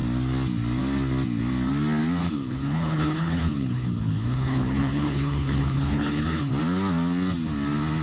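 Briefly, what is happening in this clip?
Yamaha dirt bike engine under way on a trail.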